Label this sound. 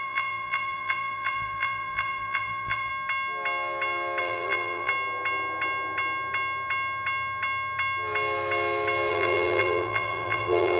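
train horn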